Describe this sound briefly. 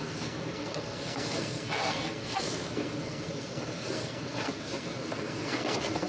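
Warehouse-store background noise: a steady din with a low hum, broken by a few sharp clacks and knocks.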